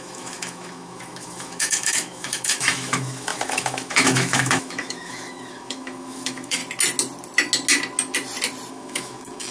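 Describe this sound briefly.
Metal clinks, taps and clanks of a socket wrench, bolts and steel parts as a motorcycle's frame and engine are bolted together, irregular and sharp, over a steady faint hum.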